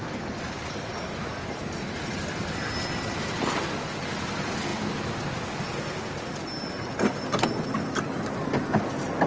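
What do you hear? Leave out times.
A car driving slowly along a street and pulling up, its engine running steadily over street noise.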